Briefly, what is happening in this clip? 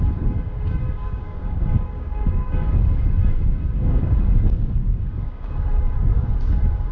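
Steady machine hum made of several even tones, over a low, uneven rumble.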